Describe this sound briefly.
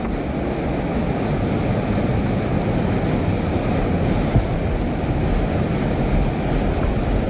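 Whitewater rapids heard from a kayak on a helmet-mounted GoPro: a dense, steady rush of churning water, with splashes and wind buffeting on the microphone.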